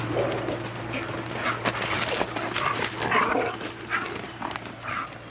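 Borzois calling during rough play: about half a dozen short, high-pitched dog calls, the densest in the middle, among scattered clicks and scuffles.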